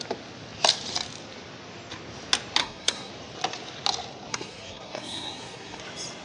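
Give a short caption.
Hard plastic packaging clattering and clicking as a can-shaped toy package is opened and its parts handled.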